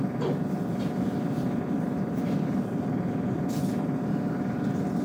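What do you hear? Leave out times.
Steady low rumble of room background noise.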